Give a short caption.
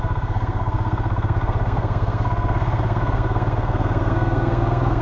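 Royal Enfield Himalayan's 411 cc single-cylinder engine running steadily while the bike is ridden along a muddy trail, picked up by a helmet microphone.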